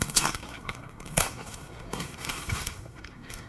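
A thump right at the start, then parchment paper rustling and crinkling in short bursts as it is lifted and slid aside on the counter.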